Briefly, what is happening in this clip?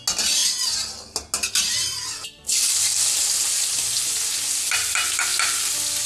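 Minced garlic and ginger sizzle in hot oil in a metal wok.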